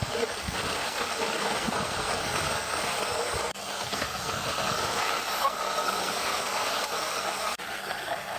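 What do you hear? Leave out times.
Plastic wheels of a toy ice cream van rolling along a rough painted concrete ledge as it is pushed by hand.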